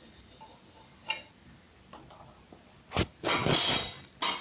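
A few sharp metal clinks and a short rattle about three seconds in, with another clink and rattle near the end: a steel slotted frying spoon being handled and set down by the pan.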